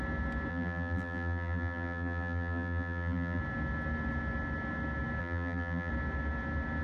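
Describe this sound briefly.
Airbus A320's IAE V2500 turbofan engines droning steadily as heard inside the cabin during the climb: a low rumble with several steady whining tones over it.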